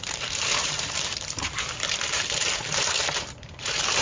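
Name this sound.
crinkling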